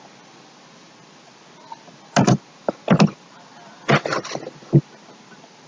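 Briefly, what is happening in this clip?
Computer keyboard keys being pressed.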